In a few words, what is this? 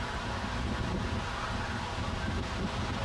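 goose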